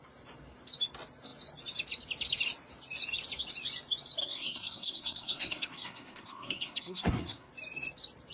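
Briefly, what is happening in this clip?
Caged finches singing in fast, twittering phrases of high notes, several bursts with short pauses between.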